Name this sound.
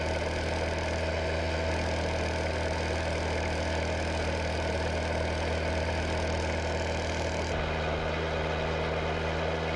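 motorcycle engine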